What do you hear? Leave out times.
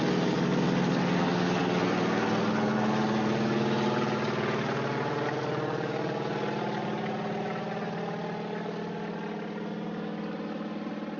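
Crop-spraying helicopter flying low overhead.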